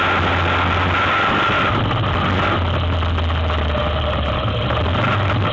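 2003 Yamaha Big Bear 400 ATV's single-cylinder four-stroke engine running steadily as the quad drives through a shallow rocky stream, with water splashing around the wheels.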